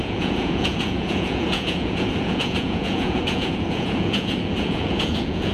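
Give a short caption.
Subarna Express passenger train running at speed, heard from inside a carriage: a steady rumble of wheels on rails with a quick clickety-clack of wheels over rail joints, while crossing a river bridge.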